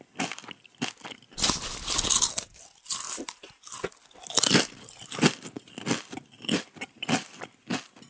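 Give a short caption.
A person chewing chicken feet: continuous crunching in rapid small clicks.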